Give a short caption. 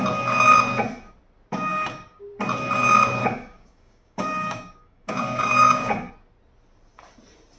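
Desktop RFID label printer (JRI-P100R) feeding and printing labels.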